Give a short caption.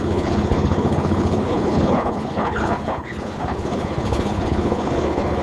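Small engine of a Terramite compact backhoe running steadily while its hydraulic controls are worked to raise and lower the bucket.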